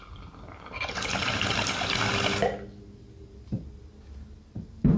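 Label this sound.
cough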